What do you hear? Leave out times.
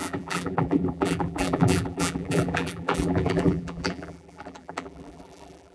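Ratchet wrench clicking in quick runs as bolts are backed out of the truck's cab and body.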